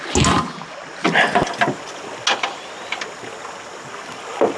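A few knocks and thumps of handling in an aluminum fishing boat, the sharpest a single loud click about two and a half seconds in, over faint wind and water noise.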